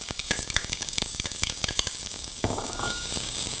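Diced onions sizzling as they start to fry in hot oil in a saucepan, with a spoon clicking and scraping against the pan as they are stirred. The sizzle grows stronger about three seconds in.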